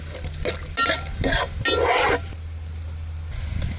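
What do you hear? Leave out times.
Chopped onions, green chillies and capsicum frying in oil in an aluminium pot, with a steel spoon scraping and clanking against the pot in quick strokes as they are stirred.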